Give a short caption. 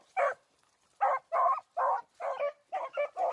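Beagles baying on a rabbit's scent trail.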